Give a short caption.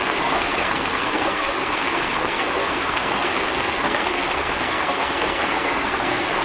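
Small mountain stream splashing and trickling over rocks in small cascades, a steady, unbroken sound of running water.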